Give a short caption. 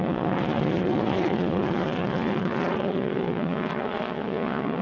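Single-engine jet of a USAF F-16 Fighting Falcon flying display manoeuvres, a loud continuous jet noise with wavering tones.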